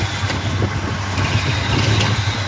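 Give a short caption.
Wood lathe running with a steady low hum while a hand-held turning chisel cuts the spinning wooden workpiece.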